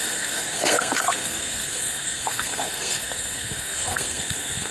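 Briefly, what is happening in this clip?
Water splashing as a hand net is lifted and handled in a river.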